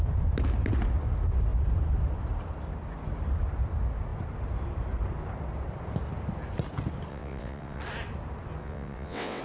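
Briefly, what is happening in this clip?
Football being struck during a training session.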